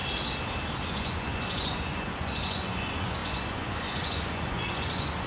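Outdoor ambience: a short high chirp repeats about every three-quarters of a second, over a steady low rumble.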